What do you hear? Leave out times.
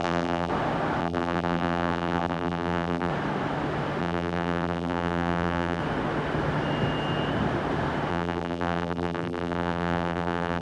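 Class 47 diesel locomotive's Sulzer twelve-cylinder engine running with a steady low drone as the locomotive moves slowly along the depot tracks.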